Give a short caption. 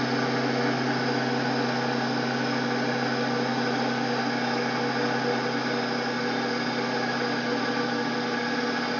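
Grizzly milling machine running with a steady hum while milling a steel plate with an end mill.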